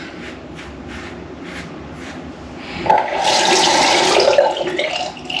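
Water running from a tap for about two seconds, starting sharply about two and a half seconds in.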